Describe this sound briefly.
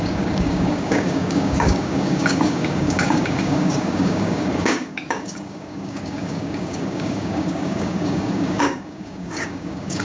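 Steel thali plate and rolling pin being handled on a tiled counter: scattered metallic clinks and scrapes.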